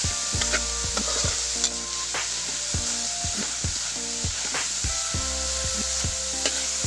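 Minced pork and chillies sizzling in a hot metal wok while a metal spatula stirs and scrapes, clicking against the pan two to three times a second over a steady frying hiss.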